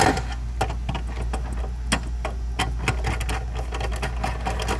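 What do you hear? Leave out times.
Screwdriver backing out T30 Torx screws from a car amplifier's metal mounting bracket: irregular light metallic clicks and ticks, with a few sharper knocks, over a steady low hum.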